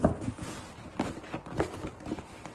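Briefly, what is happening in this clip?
Stiff ribbed white paper gift packaging being handled and opened.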